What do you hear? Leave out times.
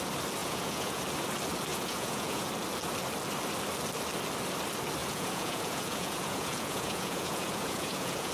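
Steady downpour: an even hiss of rain with faint scattered drop ticks.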